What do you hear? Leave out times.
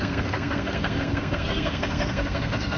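A dog panting steadily, with a few short high chirps over it.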